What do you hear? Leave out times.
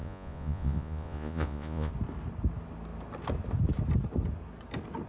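Car stereo wiring-harness plug connectors and the metal head-unit chassis being handled, with a few sharp plastic clicks among irregular dull bumps.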